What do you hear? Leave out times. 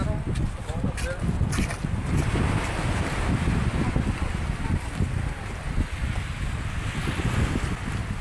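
Wind buffeting the microphone outdoors with a steady low rumble.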